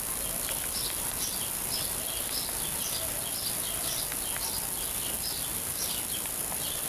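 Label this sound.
cricket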